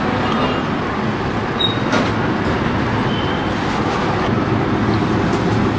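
Steady background din of a busy street, with traffic noise running through it and a couple of short knocks about one and a half seconds in.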